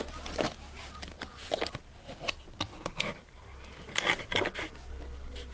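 Handling noise: a string of irregular clicks, knocks and scrapes, with things being moved and rustled about, over a low steady hum.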